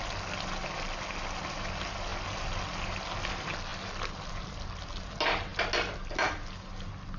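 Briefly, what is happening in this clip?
Chili sauce sizzling and simmering in a wok as it is stirred with a silicone spatula: a steady frying hiss.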